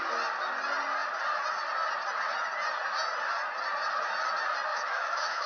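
A large flock of Canada geese honking in flight overhead, many calls overlapping into a dense, continuous chorus.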